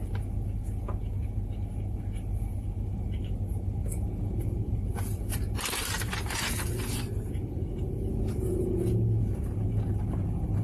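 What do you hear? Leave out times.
Steady low rumble of a car, heard inside the cabin, under the small clicks and smacks of chewing a chicken sandwich.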